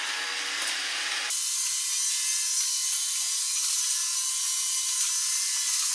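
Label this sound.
robot vacuum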